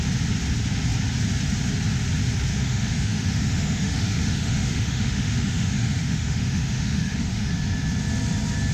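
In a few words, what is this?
combine harvester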